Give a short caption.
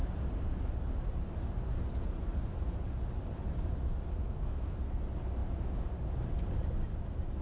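Scania R450 lorry's 13-litre six-cylinder diesel on the move: a steady low engine drone mixed with road noise, holding an even pitch throughout.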